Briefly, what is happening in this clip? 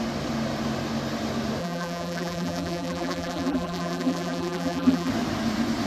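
Portable axial ventilation fans running steadily: an even rush of air with a constant hum under it.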